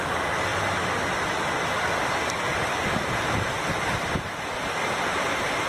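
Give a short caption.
Steady rushing noise of a heavy rainstorm, rain and wind together, without letting up.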